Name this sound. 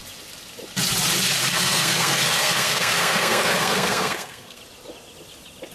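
water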